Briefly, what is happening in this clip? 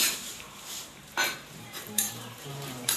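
Sharp taps and clinks of tiling hand tools on a large ceramic floor tile as it is being laid.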